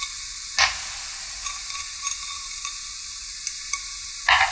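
A spanner clicking against the steel cap nuts of a motorcycle connecting rod's big-end as they are worked: one sharp metallic click about a second in, faint small ticks, then a louder short clatter near the end.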